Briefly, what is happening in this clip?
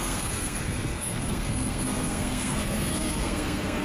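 Highway traffic: lorry and car engines and tyre noise running steadily.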